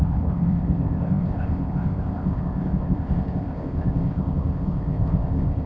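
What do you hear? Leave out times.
Airbus A320's jet engines at takeoff thrust together with wheel and runway rumble during the takeoff roll, heard inside the passenger cabin: a loud, steady, deep rumble.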